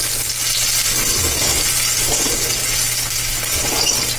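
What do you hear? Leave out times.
Potato samosa patties frying in hot ghee and olive oil in a frying pan: a steady sizzle with scattered small crackles.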